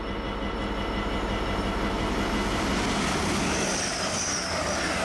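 Class 180 Adelante diesel multiple unit passing through the station at speed: a rushing run of engine and wheel noise that grows louder as it nears, with a high hiss coming in about three and a half seconds in.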